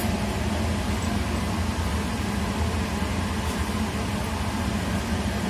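Steady low hum and hiss of a running machine, unchanging throughout.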